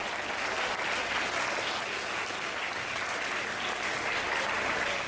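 An audience applauding steadily, a hall full of hands clapping.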